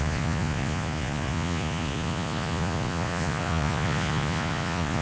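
A row of large sawmill band saws running, with wood fed through them: a steady low hum under a dense hiss of blades cutting. The hum steps up in pitch about three and a half seconds in.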